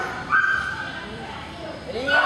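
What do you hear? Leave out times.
Dogs barking and yipping.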